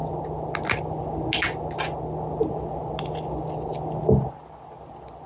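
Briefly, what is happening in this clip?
A metal spatula scraping and clicking against small plastic cosmetic pots as their contents are scooped out.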